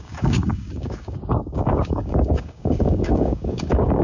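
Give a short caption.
Wind buffeting the microphone in gusts that swell and fade, with footsteps crunching on snow.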